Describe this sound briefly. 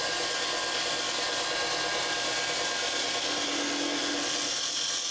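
Spindle gouge cutting into wood spinning on a lathe.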